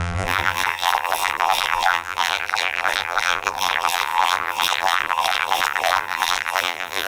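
Akita lapping water from a stainless-steel bowl, a quick, even run of wet slurping laps that fades out near the end.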